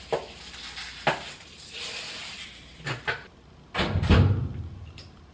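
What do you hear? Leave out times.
A top-load washing machine being loaded for a wash. Scattered knocks and clatter run through it.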